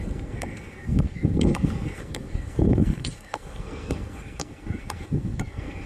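Soccer ball headed over and over in keepy-uppy, each touch a short thud, roughly two a second. Gusts of wind rumble on the microphone, the loudest about three seconds in.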